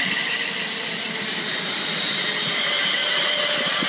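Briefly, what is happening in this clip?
London Midland Class 350 Desiro electric multiple unit passing along the platform.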